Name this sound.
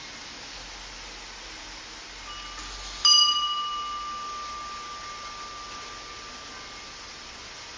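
bell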